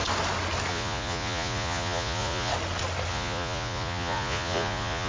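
Sea waves washing steadily against the shoreline rocks, with a few faint clicks.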